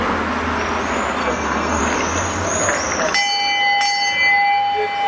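Roadside crowd murmur and street noise as a bunch of racing cyclists passes. About three seconds in, a steady high-pitched tone starts suddenly and holds, with a fainter higher tone above it.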